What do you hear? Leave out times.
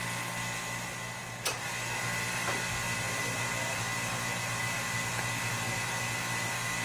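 Electric pump of a Buon Vino tabletop bottle filler running steadily with a whine, pumping sanitizer solution up through the filler into a bottle.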